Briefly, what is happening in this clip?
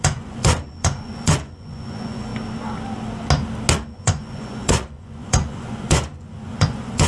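Hammer tapping a punch to drive a roll pin into an AR-15 lower receiver, fitting a trigger guard.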